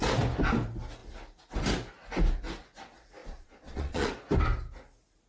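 Irregular thuds and knocks from a dog leaping up and landing on the floor as it bats at a balloon, several in quick succession at the start and more every second or two after.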